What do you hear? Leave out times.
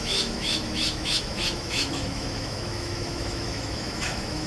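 A steady high insect drone.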